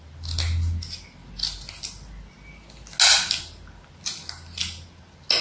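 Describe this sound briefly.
Small hand carving tool slicing chips out of a branch.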